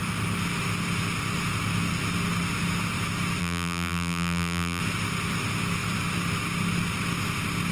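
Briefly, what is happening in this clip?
Remos light sport aircraft's engine and propeller running steadily in cruise flight, a constant hum heard from outside the cabin with steady airflow hiss over the microphone.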